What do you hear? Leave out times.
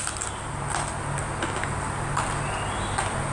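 Crisp fried peyek teri (anchovy cracker) cracking as it is broken and bitten.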